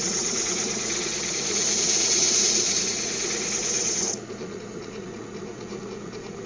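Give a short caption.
Drill press spinning a homemade hole-saw drum sander, a steady motor hum.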